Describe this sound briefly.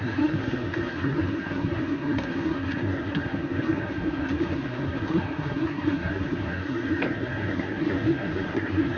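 Fish and chopped chili, garlic and shallots stir-frying in a frying pan, over a steady machine-like hum. A few light clicks as the wooden spatula strikes the pan.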